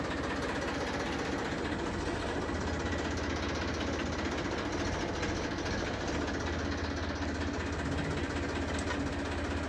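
TAFE tractor's diesel engine running steadily, with a dense, even clatter.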